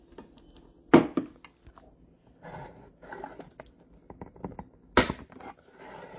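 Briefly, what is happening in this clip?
Hand-held manual can opener being clamped onto a can and cranked around the lid: bursts of quick faint clicking and scraping.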